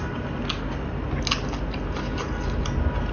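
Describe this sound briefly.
Close-up chewing and biting of rice and curry eaten by hand, wet mouth sounds with scattered sharp clicks and occasional crunches.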